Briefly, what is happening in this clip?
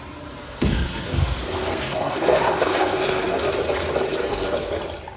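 Flush-valve urinal flushing.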